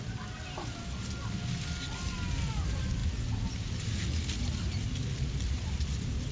San Vicente, Antioquia, Colombia - The wind that shakes the Guaduas
Field record made in rural areas close to San Vicente, Antioquia, Colombia.
Guadua's trees been shaked by the wind.
Inner microphones Zoom H2n placed 1m over the ground.
XY mode.
15 September 2013, 10:36